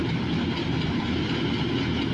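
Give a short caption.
Combine harvester running while cutting and threshing paddy: a steady, low mechanical rumble with a fast rattling texture.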